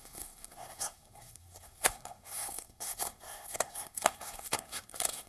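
Scissors cutting through the packing tape along a cardboard box's seam: a run of irregular sharp snips and scrapes.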